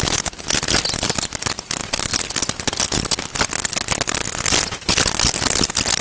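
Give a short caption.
Steel knife and fork scraping and clinking on a ceramic plate while pulling cooked chicken leg meat apart, a fast irregular run of small clicks and scrapes.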